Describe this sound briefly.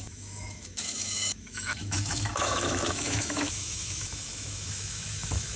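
Hot water poured from a kettle into a stainless steel sink, with light knocks of dishes.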